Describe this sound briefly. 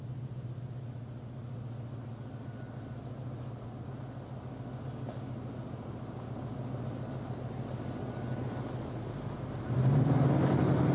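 1999 Jeep Grand Cherokee WJ driving along a leafy dirt trail and passing close by.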